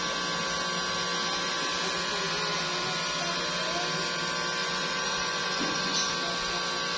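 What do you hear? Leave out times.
A steady hum made of several unchanging tones.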